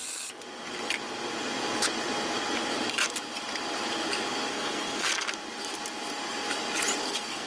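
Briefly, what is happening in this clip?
Flux-core wire-feed welder arcing in long crackling runs with short breaks between beads, throwing heavy spatter of molten metal.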